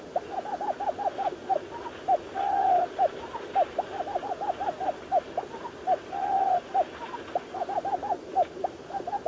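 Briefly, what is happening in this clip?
Garden quail (buttonquail) calling as a lure for trapping.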